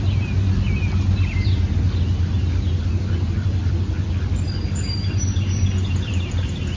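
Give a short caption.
Songbirds chirping and trilling over a steady low background rumble.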